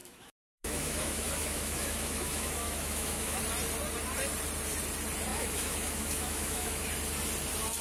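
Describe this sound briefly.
Steady drone of a boat's engine heard from on board.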